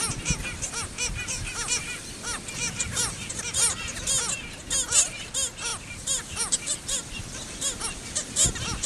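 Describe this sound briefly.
Black skimmer colony calling: many short barking calls overlapping in a continuous chorus.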